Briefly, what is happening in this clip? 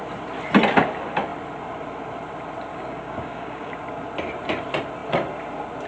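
Kitchen faucet running into the sink while dishes and pans are washed by hand, with scattered clatters and knocks of crockery and cookware.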